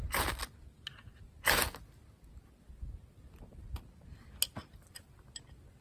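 A knife spine scraped down a ferrocerium rod, throwing sparks onto tinder to light a fire: two short scrapes about a second and a half apart, then a few faint ticks.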